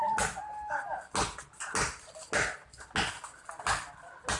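A blade chopping into an areca palm trunk: about seven sharp wooden knocks, roughly one every 0.6 seconds, as the trunk is cut through section by section.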